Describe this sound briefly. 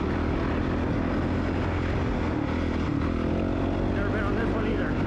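Honda CRF450RL's single-cylinder four-stroke engine running loud under way, its revs rising and falling with the throttle as the bike is ridden.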